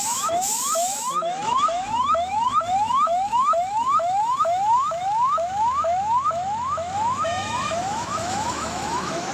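Police vehicle siren sounding a fast, repeating rising yelp, about two and a half upward sweeps a second, over the low rumble of highway traffic.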